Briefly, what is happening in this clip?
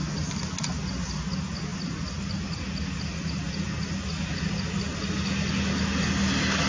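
Motor vehicles passing on a nearby road: two passes that swell and fade.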